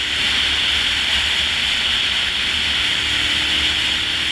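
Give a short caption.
Steady rush of wind on the microphone of a camera on a Honda VTR1000 motorcycle riding at road speed, with the bike's V-twin engine droning faintly underneath.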